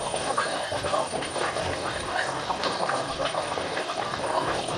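Thick oxtail gravy simmering in the pot as it cooks down, with a steady crackle of many small bubbling pops.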